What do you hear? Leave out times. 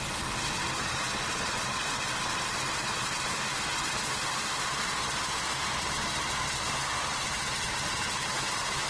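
Steady rush of wind and tyre noise from a car driving at speed, heard from inside the car, with no clear beat or tone standing out.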